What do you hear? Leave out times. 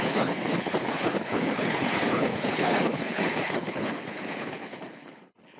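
Steady running noise of the Amrit Bharat Express at speed, heard from an open door.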